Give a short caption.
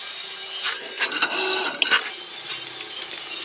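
Fast-forwarded location sound of someone walking through a hotel lobby and corridors: a rushing, raised-pitch noise with a few steady high tones.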